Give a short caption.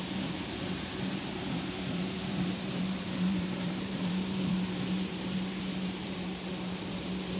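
2 HP four-paddle-wheel aerator running, its paddles churning and splashing the water over a steady motor hum.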